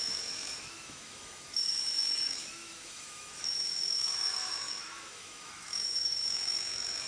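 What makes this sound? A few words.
crossing alarm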